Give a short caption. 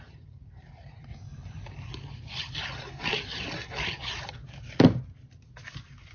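Tip of a liquid-glue bottle scraping and dabbing across the back of an embossed cardstock panel, with soft paper rustles.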